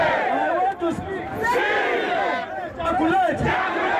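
Loud crowd of protesters shouting together, many voices overlapping, dipping briefly about one second and three seconds in.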